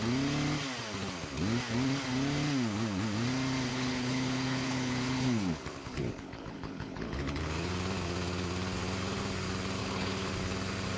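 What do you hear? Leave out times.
Two-stroke Poulan Predator chainsaw: a few short bursts.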